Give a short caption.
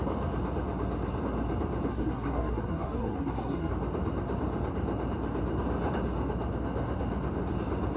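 Echigo Tokimeki Railway ET122 diesel railcar under way: its diesel engine running steadily, with rolling noise from the wheels on the rails.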